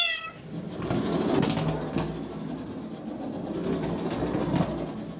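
Bengal kitten giving one short falling meow, then a homemade cat exercise wheel turning under her steps with a steady low rolling noise that fades near the end.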